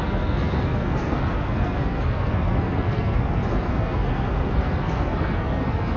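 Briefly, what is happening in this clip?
Steady outdoor city ambience: a constant low rumble of distant traffic with no distinct events.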